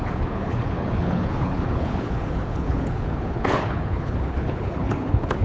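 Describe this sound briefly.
Kick scooter's small hard wheels rolling on concrete pavement, a steady rumbling rattle with sharp clacks now and then.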